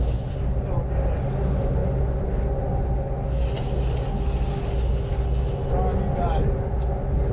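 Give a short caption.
Sportfishing boat's inboard engines running steadily under way: a loud, even low drone with a steady higher whine over it.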